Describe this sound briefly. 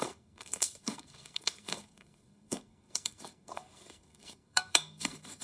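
Thick, creamy clay slime being squished and folded by hand, making irregular crackling clicks and pops.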